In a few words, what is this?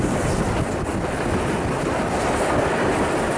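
steam whistle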